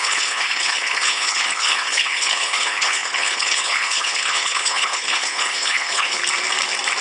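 Audience applauding, many hands clapping at once in a steady patter.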